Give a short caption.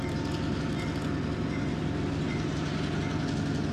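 Diesel locomotive approaching with its engine running steadily.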